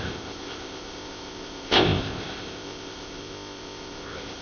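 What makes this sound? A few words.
mains hum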